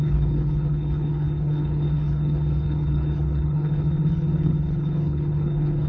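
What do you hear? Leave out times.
Steady loud hum and low rumble inside the cabin of a parked Airbus A319.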